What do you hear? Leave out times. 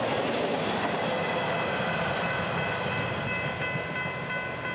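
The tail of a freight train's empty flatcars rolling past with wheel clatter, fading as the last car goes by.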